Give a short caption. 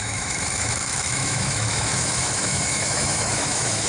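Model Union Pacific SD45T-2 diesel locomotive pulling a string of tank cars along model track.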